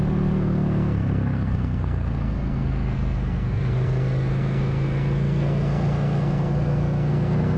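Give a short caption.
Motorcycle engine running under way, its pitch rising and falling with the throttle and gear changes.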